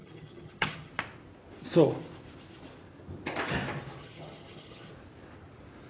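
Chalk writing on a blackboard: two runs of quick scratchy strokes, after two sharp taps about a second in.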